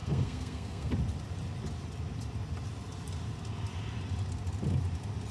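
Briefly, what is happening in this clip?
Low, steady hum of a car engine running, heard from inside the cabin.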